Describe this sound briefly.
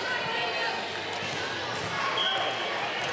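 Echoing volleyball gym.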